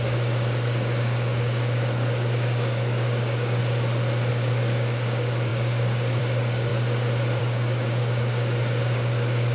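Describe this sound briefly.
Steady low hum with a faint even hiss underneath, unchanging throughout: background room tone with no distinct event.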